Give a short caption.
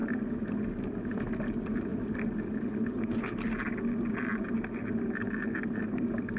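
Steady rolling noise of a moving bicycle.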